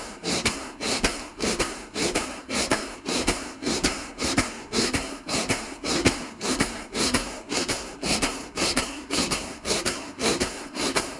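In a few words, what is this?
breathing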